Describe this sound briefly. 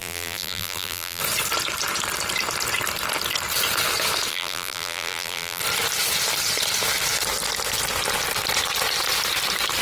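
Battered chicken liver and gizzard pakoras deep-frying in hot oil in a kadai: a steady, crackling sizzle.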